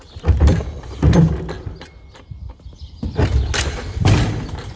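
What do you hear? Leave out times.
Old wooden plank door being pushed open by hand.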